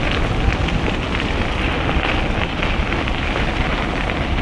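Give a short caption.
Riding noise of a bicycle taken on a bike-mounted action camera: wind rumbling on the microphone, with a steady rush and a stream of small clicks and rattles from the tyres and bike.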